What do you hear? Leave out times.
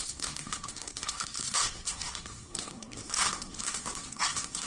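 Foil Pokémon booster pack wrapper crinkling as it is torn open.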